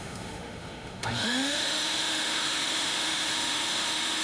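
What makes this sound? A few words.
air blower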